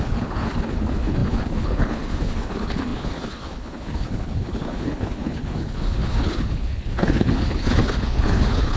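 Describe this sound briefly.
Wind buffeting the camera microphone during a mountain-bike descent, with the Orbea Occam's tyres rolling over dry fallen leaves and a few knocks as the bike hits bumps.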